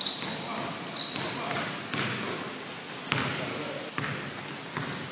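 Basketball dribbled on a hardwood gym floor, faint and echoing in the large hall, with two sharper bounces about three and three and a half seconds in.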